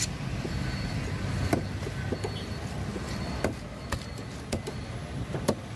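A large knife chopping through a trevally on a wooden board: about eight sharp knocks at irregular intervals as the blade hits flesh, bone and wood, over a steady low rumble of traffic.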